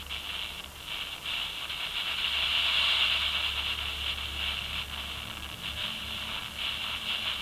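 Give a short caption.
Hiss from a cheap toy walkie-talkie's superregenerative receiver through its small speaker.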